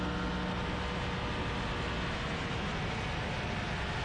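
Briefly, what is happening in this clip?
Yamaha FZ-10 inline-four motorcycle engine running under way amid heavy wind rush. Its pitch climbs slowly.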